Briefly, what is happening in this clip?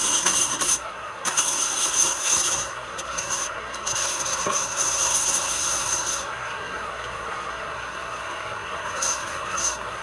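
Wood lathe turning a block of pale wood while a hand-held gouge cuts it, peeling off long shavings with a steady scraping hiss over the even hum of the lathe.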